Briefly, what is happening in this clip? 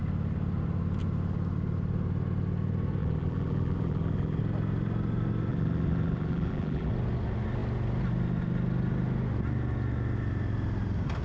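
Honda Shadow Spirit VT750 cruiser's V-twin engine running while riding on a gravel road.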